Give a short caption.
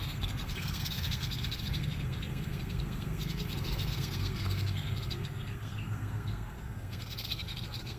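Outdoor ambience: a steady low rumble of wind on the microphone under a pulsing chorus of small calling animals that comes and goes in patches.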